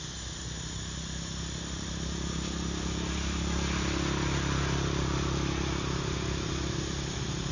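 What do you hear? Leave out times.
Outdoor ambience.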